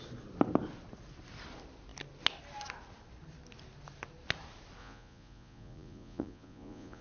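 Marker pen writing on a whiteboard, with scattered sharp taps and clicks of the pen against the board.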